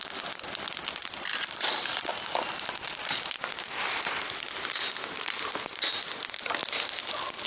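Dry grass and straw crackling as they burn on a bed of embers: many sharp, irregular crackles and pops over a soft hiss.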